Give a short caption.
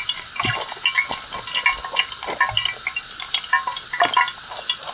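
Water heating in an aluminium mess tin over a campfire, with small pops and ticks over a steady high hiss.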